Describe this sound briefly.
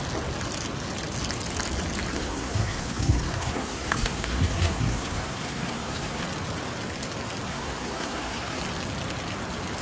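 Heavy storm rain pouring steadily onto a street and trees, with runoff water running across the pavement.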